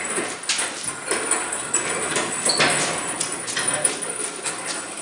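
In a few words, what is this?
tarp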